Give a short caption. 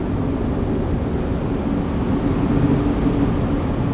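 City ambience: a steady low rumble of traffic, with no single vehicle standing out.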